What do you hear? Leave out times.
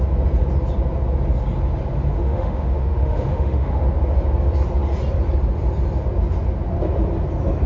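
Interior running noise of an MTR CNR Changchun EMU (C-Train) electric train in a tunnel: a steady low rumble of wheels on track, with a constant hum of several tones over it, heard from inside the car.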